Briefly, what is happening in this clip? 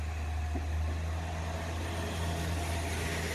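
JR KiHa 110 series diesel railcar pulling out: two short hisses of air.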